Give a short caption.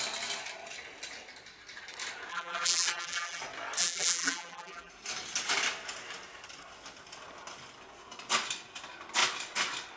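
Steel balls rolling and clattering through a GraviTrax plastic marble run: a continuous rattle of many small clicks, with louder clacks now and then as balls drop and strike track pieces.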